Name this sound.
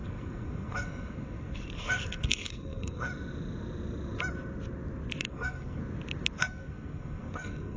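goose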